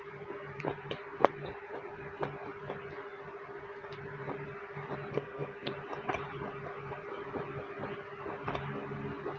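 Close-miked eating sounds of someone chewing a mouthful of stir-fried tuna and vegetables: soft chewing with many small, sharp mouth clicks and taps scattered through it, over a steady low hum.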